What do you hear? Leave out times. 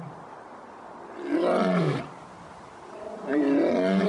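A lion roaring.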